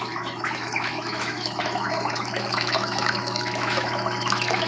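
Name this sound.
running water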